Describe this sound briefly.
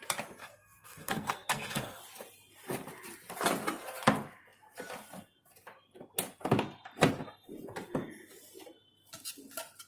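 Irregular clicks, taps and knocks from hands handling a Ventair electric water heater's body and its internal wiring, with a few louder knocks scattered among softer rustling.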